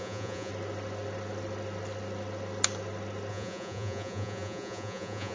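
Steady low hum of a running mains-powered appliance or fan, with one short click about two and a half seconds in.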